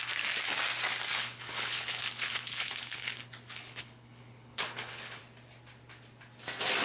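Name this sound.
paper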